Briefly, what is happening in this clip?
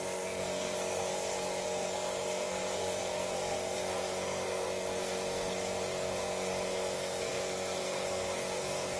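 A small electric motor runs steadily at one unchanging pitch, a hum made of several tones.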